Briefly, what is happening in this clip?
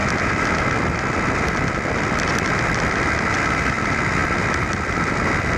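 Small ABG VAP two-stroke auxiliary bicycle engine running steadily as the moped rides along.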